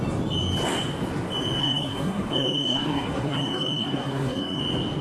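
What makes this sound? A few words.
train door beeper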